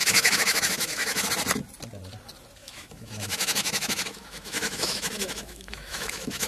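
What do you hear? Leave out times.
Hand sanding of a carved wooden bed panel with a piece of sandpaper: quick back-and-forth rubbing strokes in three spells with short pauses between them.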